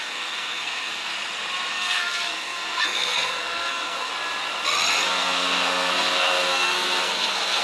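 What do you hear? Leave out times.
Ride-on mower engine running with passing road traffic behind it.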